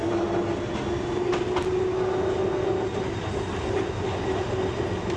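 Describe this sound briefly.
Budapest tram running, heard from inside the passenger car.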